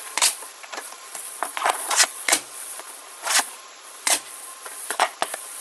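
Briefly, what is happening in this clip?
Foil wrappers of Match Attax trading-card booster packs crinkling and tearing as they are opened, in two long stretches, with a quieter spell of scattered light clicks and taps from the cards being handled in between.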